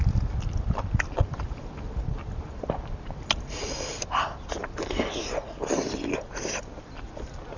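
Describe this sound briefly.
Close-miked chewing and biting of smoked pork fat eaten by hand.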